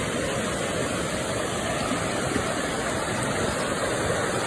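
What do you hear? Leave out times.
Rapids rushing over flat sandstone ledges toward a waterfall: a steady noise of moving water that grows gradually louder.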